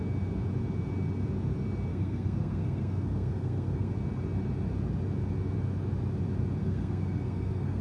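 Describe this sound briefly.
Steady, low-pitched cabin noise of an Embraer E190 jetliner in flight, from its turbofan engines and the airflow.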